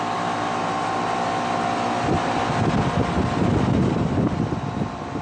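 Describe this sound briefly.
2001 Carrier 5-ton straight-cool air conditioner's outdoor condensing unit running.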